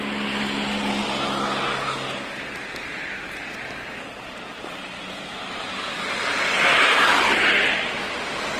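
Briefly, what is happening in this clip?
Road traffic passing along a city street.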